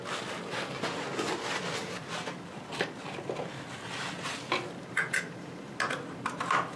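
Handling noises as a plastic oil funnel is pulled out of a Ford Model T's transmission filler: a soft rustle, then a few light, sharp clicks and knocks, the sharpest about six and a half seconds in.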